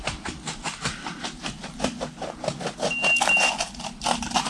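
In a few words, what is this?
footsteps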